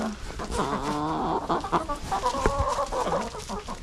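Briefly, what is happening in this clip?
Laying hens clucking and calling, a run of short clucks and drawn-out calls that slide down in pitch, over scattered clicks and rustles.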